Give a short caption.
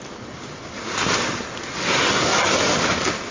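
Soft rustling in a few short stretches.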